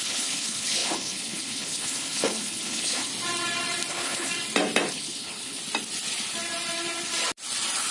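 Sabudana khichdi (soaked tapioca pearls with potato and peanuts) sizzling in a frying pan while a wooden spatula stirs and scrapes through it: a steady frying hiss with a few short scrapes.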